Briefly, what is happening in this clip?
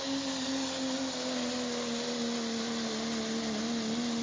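Turbocharged pro stock diesel pickup engine running under full load while pulling a weight-transfer sled.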